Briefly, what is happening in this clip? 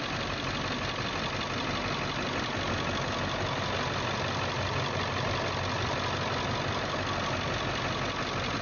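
2001 International 3800 school bus's diesel engine idling steadily.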